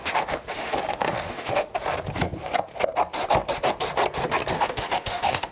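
Scissors cutting through a sheet of acrylic-painted smooth white card in a quick, steady run of snips and papery rasps.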